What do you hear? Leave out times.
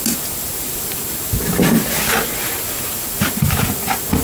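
Handling noises from a cardboard detergent drum being picked up and moved: scattered sharp clicks and knocks.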